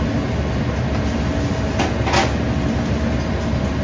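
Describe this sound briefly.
Steady hum of kitchen machinery, with scattered sharp clinks of steel tongs and a spoon against a wire draining rack and steel tray as fried chicken pieces are lifted out, about a dozen in all.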